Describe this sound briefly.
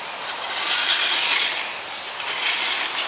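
Tamiya Tundra RC truck driving down a loose dirt and gravel trail: its tyres crunching and its drivetrain running.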